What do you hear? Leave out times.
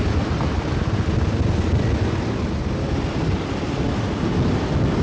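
A large group of motorcycles riding in a column, many engines running at once.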